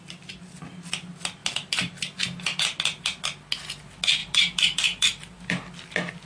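Metal garlic press being worked and crushed garlic scraped off its perforated plate with a utensil: a quick run of sharp metallic clicks and scrapes, sparse at first and building up about a second in.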